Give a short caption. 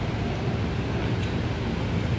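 Busy station concourse ambience: a steady low hum.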